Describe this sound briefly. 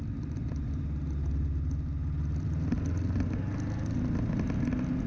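A vehicle's engine running steadily while driving along a rough dirt track.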